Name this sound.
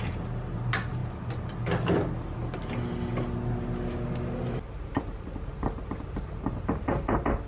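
microwave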